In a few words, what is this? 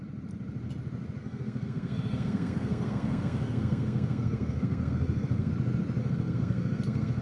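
spray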